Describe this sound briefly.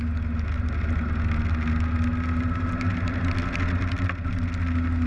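Kawasaki Ninja motorcycle engine under way.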